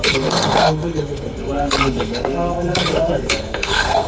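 Flat metal spatula stirring thick matar paneer gravy in an aluminium pot, scraping and knocking against the pot's side and bottom several times.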